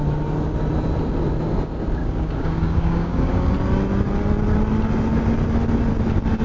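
Kawasaki Z900's inline-four engine pulling while riding, its pitch climbing slowly through the middle and then holding steady, under a heavy rush of wind and road noise.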